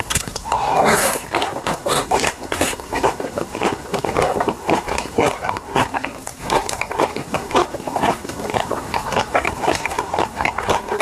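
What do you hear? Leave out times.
Close-miked chewing of pressed pork slices and seasoned dried radish strips: a dense run of short, crunchy bites and chews.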